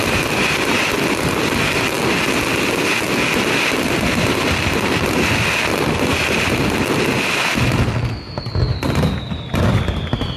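A rapid fireworks barrage: a dense, continuous run of bangs and crackling from many shells bursting at once, with two falling whistles about eight and a half seconds in.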